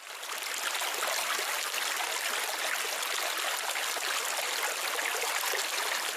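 Rushing, splashing water of a waterfall, fading in just after the start and then running steadily.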